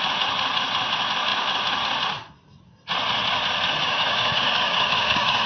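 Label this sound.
sewing machine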